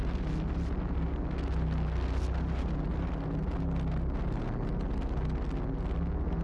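Strong wind buffeting the microphone, a heavy steady rumble, over the rush of breaking surf.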